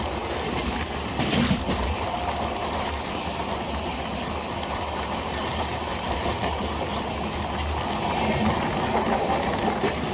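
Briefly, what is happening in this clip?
Wheels of the Dhauli Express passenger coach clattering over rail joints and points, heard from the open door of the moving coach. A steady rumble runs throughout.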